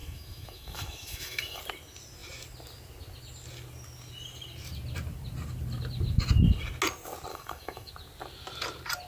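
Outdoor ambience with birds chirping, and a few sharp metal clicks from a hand tap and T-handle wrench as threads are chased in an aluminium engine block. A low thump and the loudest click come about six and a half seconds in.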